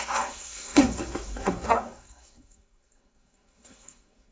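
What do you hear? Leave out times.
Old bone-dry wooden shelf frame being smashed apart.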